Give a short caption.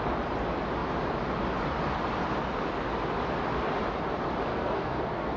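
Steady, even rushing noise with no swells or breaks: the masking background bed of a subliminal audio track.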